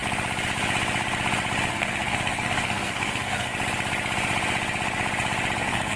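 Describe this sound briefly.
Band sawmill running continuously as it cuts jabon logs into boards, a steady, unbroken machine noise that stays at the same level throughout.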